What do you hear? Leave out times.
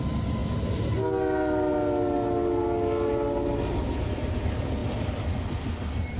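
A freight train led by GE C44-9W diesel locomotives approaches and passes, its engine rumble growing louder.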